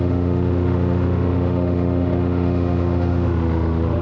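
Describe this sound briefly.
Paramotor engine and propeller running in flight, with wind rush over the microphone.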